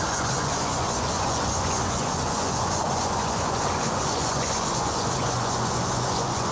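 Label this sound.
insect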